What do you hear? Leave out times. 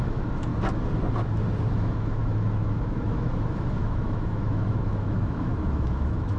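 Inside the cabin of a 2001 Mini One R50, its 1.6-litre four-cylinder petrol engine holds a steady low drone at highway speed under a constant wash of tyre and road noise.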